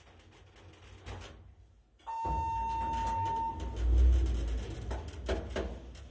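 Thyssenkrupp elevator arriving at a floor: a single steady arrival tone sounds about two seconds in and holds for about a second and a half, as the car doors slide open with a low rumble that is loudest just after the tone ends.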